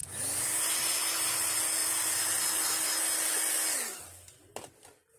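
Heat gun switched on and blowing air for about four seconds. Its motor whine rises as it spins up and falls away as it is switched off. A sharp click follows near the end.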